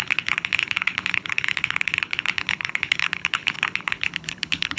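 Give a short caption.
Steady fast touch-typing on custom mechanical keyboards with lubed switches, a dense run of key clacks. Among the boards are a Sangeo 65 with TTC Panda switches and an Emery 65 with SPstar Ayara switches. The character of the clacks changes a few times as one keyboard gives way to the next.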